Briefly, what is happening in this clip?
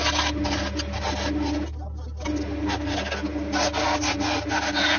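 Wood lathe motor humming steadily while a turning tool cuts a spindle of ash turned between centres.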